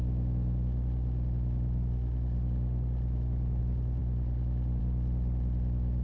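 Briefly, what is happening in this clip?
Diesel engine of a Dutch spits barge running steadily under way: an even, low drone.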